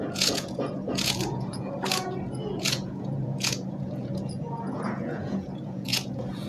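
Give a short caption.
A kitchen knife chopping fresh green coriander on a plate.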